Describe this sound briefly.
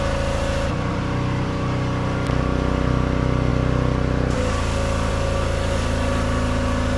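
Pressure washer's engine running steadily under the hiss of the high-pressure spray on a vinyl fence.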